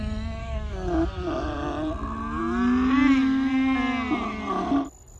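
Men's voices yelling in one long, drawn-out strained shout that wavers in pitch, over a low rumble, cutting off abruptly about four and a half seconds in.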